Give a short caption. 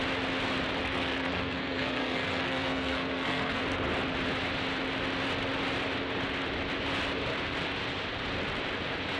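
Dirt bike engine running at a steady, even pitch while cruising on a dirt road, under loud steady wind rush on the helmet-mounted microphone.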